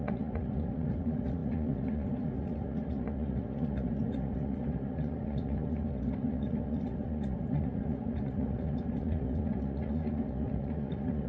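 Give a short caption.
Lynx point Siamese cat eating wet chicken pâté from a dish: wet licking, smacking and chewing, heard as many small clicks. A steady low hum runs underneath.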